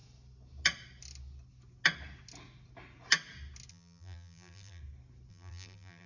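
Hand tools clanking against the underside of a pickup's engine and transmission: three sharp knocks about a second apart and a few fainter taps, over a low steady hum.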